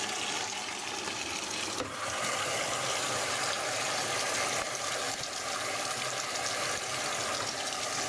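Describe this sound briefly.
Haier top-load washing machine filling, water pouring from the detergent dispenser down the tub wall into the drum in a steady rushing splash.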